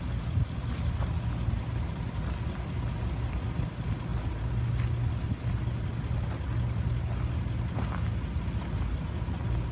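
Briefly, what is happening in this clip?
1999 Dodge Ram 2500 service truck's engine idling steadily, a low even hum.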